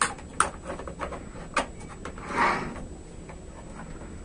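Light clicks and taps of hard plastic as the parts of a toy airplane playset are handled and opened, with a brief soft scraping sound about two and a half seconds in.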